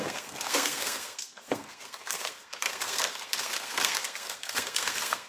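Brown kraft paper packing crinkling and rustling as it is handled, with a few sharper crackles. It stops shortly before the end.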